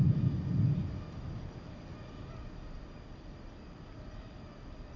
Tangará, Rio Acima - MG, 34300-000, Brasil - Mosquitoes and light rain with thunderstorms
Evening in the interior of Minas Gerais, Brazil.
Mosquitoes and light rain with thunderstorms.